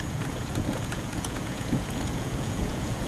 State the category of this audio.
Soundscapes > Nature